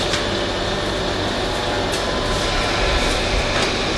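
Electric fan running steadily, a constant whirring hiss with a faint hum, and a few faint light knocks over it.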